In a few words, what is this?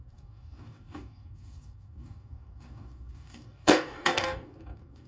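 metal tool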